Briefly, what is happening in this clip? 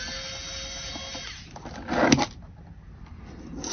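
Pen-style electric screwdriver whirring as it backs out Phillips screws from a plastic calculator case.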